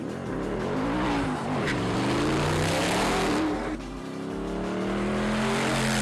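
Gumpert Apollo's twin-turbo V8 at full throttle, its pitch climbing and dipping at each gear change. It breaks off suddenly about four seconds in, then a second hard run rises again as the car comes past.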